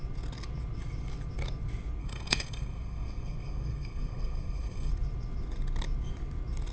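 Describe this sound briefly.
Scissors cutting through watercolor paper, with scattered crisp snips as the blades close.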